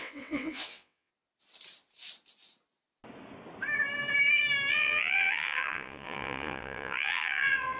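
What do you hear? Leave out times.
A domestic cat meowing: one long drawn-out meow.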